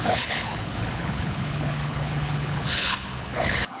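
Road vehicle running close by: a steady engine hum under a noisy wash, with bursts of hiss about a third of a second in and again near the end. The sound cuts off suddenly just before the end.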